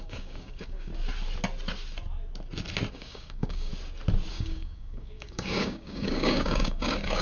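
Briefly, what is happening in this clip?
A cardboard case sealed with packing tape being handled and torn open.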